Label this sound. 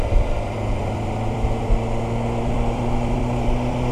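motorcycle engine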